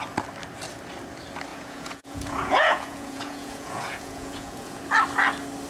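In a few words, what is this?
dog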